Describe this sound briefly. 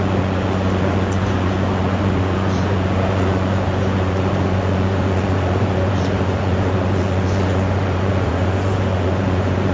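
EF64 DC electric locomotive standing with its cooling blowers running: a loud, steady rush of air over a deep, even hum.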